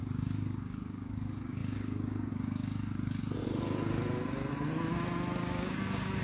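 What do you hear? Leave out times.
Traxxas Nitro Slash's small nitro engine running steadily at low speed during break-in, a continuous buzzing hum.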